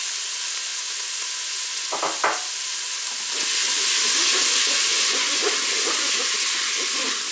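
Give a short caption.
Minced beef and onions sizzling in the hot non-stick bowl of a Moulinex Cookeo multicooker on its browning setting, while a wooden spatula stirs and scrapes through the meat.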